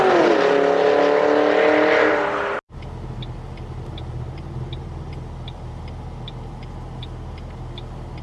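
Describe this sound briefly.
Ford Mustang Shelby V8 on its factory Shelby muffler pulling away, its engine note falling. After a cut, the same car on a Corsa stainless cat-back exhaust accelerates hard, revs climbing through the gears.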